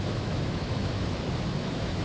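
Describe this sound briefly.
Great Falls of the Potomac River: whitewater rapids pouring over rock ledges, a steady, unbroken rush of water.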